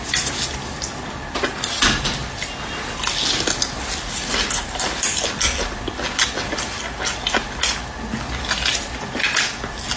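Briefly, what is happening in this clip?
Metal spoon scraping and clicking against the inside of a braised beef bone as the marrow is dug out.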